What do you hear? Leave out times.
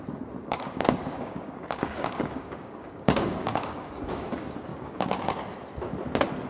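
New Year's Eve fireworks and firecrackers going off.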